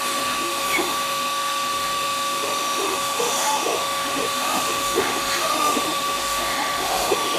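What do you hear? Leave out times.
Outdoor evening ambience sped up twenty-fold: a steady high hum under a jumble of short, squeaky chirps and pitch glides.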